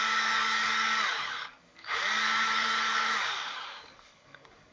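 Cordless power drill, its battery removed and running off a jump-starter battery pack through thin clip leads, its chuck spinning free: the motor runs steadily for about a second and a half, stops briefly, runs again for about a second and a half, then winds down and stops about four seconds in.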